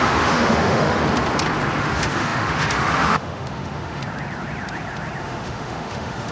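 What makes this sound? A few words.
traffic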